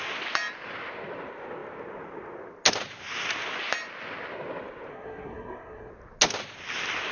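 Three rifle shots from a SIG-Sauer 716i Tread in .308 Winchester, evenly spaced about three and a half seconds apart. Each crack is followed by a long echo that fades over a few seconds, with a faint sharp tick about a second after each shot.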